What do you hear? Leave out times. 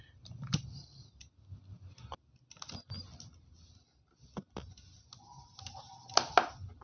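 Small plastic clicks and taps, scattered and irregular, from the buttons and case of a Lancol Micro-200 Pro handheld battery tester as its menu is stepped through.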